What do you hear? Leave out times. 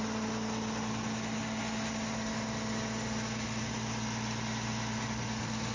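The 1998 Mack RD688S crane truck's diesel engine idling steadily with a low hum.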